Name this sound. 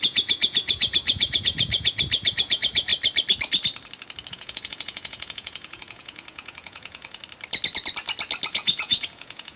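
lovebird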